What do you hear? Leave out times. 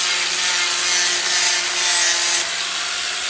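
Angle grinder with a sanding disc dressing down a fresh weld on an aluminium trailer I-beam.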